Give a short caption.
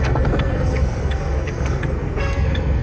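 Cabin sound of a 2012 Mitsubishi Strada's 2.5 L DI-D four-cylinder turbodiesel idling steadily in the cabin.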